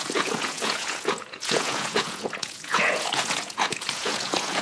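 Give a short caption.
Close-miked mouth sounds of eating Chapagetti black bean noodles with kimchi: wet chewing, crunching and slurping.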